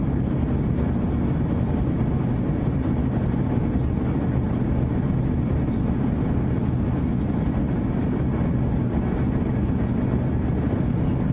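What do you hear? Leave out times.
Steady cabin noise inside an Embraer ERJ-145 regional jet in flight: the low, even drone of its two rear-mounted Rolls-Royce AE 3007 turbofans mixed with airflow over the fuselage, with no change in pitch or level.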